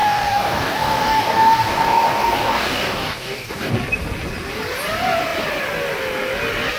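Drone's electric motors and propellers whining in flight over a rushing wind noise. The pitch climbs slowly, cuts out about three seconds in as the drone flips over, and then comes back with a brief low burst and a whine that rises and falls with the throttle.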